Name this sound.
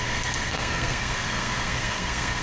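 computer mouse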